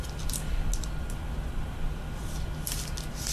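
Light scattered clicks and taps of gloved hands handling trading cards and their packaging on a tabletop, with a small cluster of clicks about two and a half seconds in, over a low steady hum.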